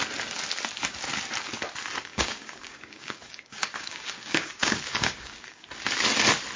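Plastic bubble-wrap mailer crinkling and rustling as hands handle it and cut it open with scissors. Irregular crackles with a few sharp clicks, and a louder stretch of crinkling near the end.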